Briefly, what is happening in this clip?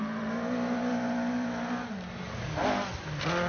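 Historic rally cars, among them a Triumph TR7 and a Mk2 Ford Escort, driving flat out on a gravel forest stage in several separate passes. Each engine note rises under acceleration and dips sharply at gear changes and lifts.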